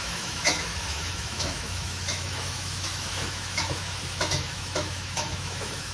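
Cooking utensil clicking and tapping against a pot on the stove at irregular intervals, roughly once or twice a second, over a steady low hiss.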